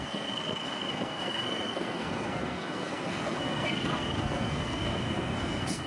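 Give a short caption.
Tractor-mounted rotary road-sweeper brush scrubbing the road, a steady hiss over the tractor's running engine, with a high steady whine that comes and goes.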